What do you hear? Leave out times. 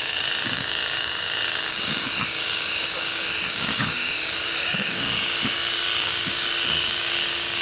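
Electric pet clippers running with a steady buzz while shaving off a Persian cat's matted coat.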